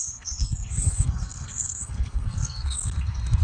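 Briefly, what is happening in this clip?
Small songbirds chirping, many short high-pitched calls one after another, over wind gusting and rumbling on an outdoor microphone.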